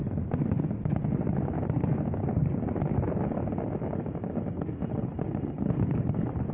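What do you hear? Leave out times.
Aerial fireworks display.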